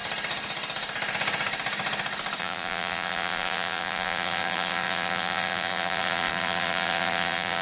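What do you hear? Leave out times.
Corded Bosch electric jackhammer hammering steadily, its chisel breaking up a concrete patio slab.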